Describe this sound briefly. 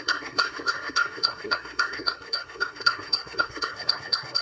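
A hand-held nut-slotting tool cutting string slots into a resonator guitar's nut.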